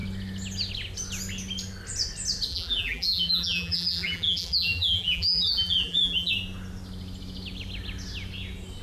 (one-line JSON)
{"title": "Lovagny, France - Eurasian Blackcap", "date": "2017-06-11 08:50:00", "description": "An eurasian blackcap, so lovely bird, singing loudly in a path of the small village of Lovagny.", "latitude": "45.90", "longitude": "6.02", "altitude": "461", "timezone": "Europe/Paris"}